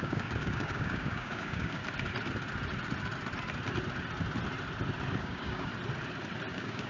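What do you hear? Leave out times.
A 7¼-inch gauge miniature steam train, hauled by a model GWR 38xx locomotive, running along its track: a steady rumble and clatter of wheels on rail.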